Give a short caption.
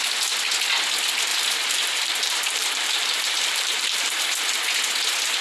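Heavy rain falling steadily, a dense patter of drops close by.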